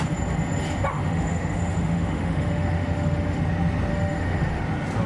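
Volvo B7TL double-decker bus heard from inside while under way: a steady engine drone that holds its pitch, with a few brief knocks and rattles from the body.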